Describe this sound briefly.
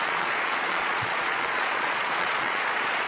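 Audience applauding steadily and at full strength, without letting up.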